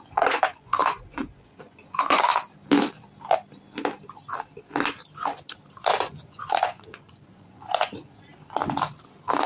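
Chips of red shale stone coated in paste being bitten and chewed: a run of sharp, dry crunches, about two a second at uneven spacing.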